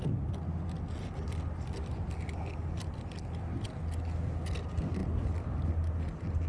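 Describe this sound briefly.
Small gasoline engine running steadily, driving a cold-water pressure washer's pump during an unloader test, with scattered sharp clicks and scrapes of a hand tool on the pump's hose fittings.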